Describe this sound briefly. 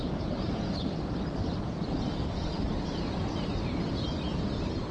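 Steady low rumbling outdoor noise, with small birds chirping thinly over it.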